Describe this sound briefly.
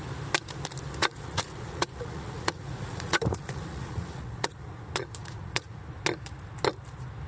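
Axe hewing the face of a split red oak board.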